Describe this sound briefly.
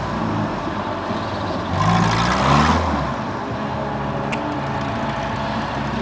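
Off-road trial jeep's engine running low.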